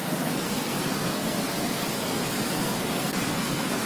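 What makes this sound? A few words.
river rapids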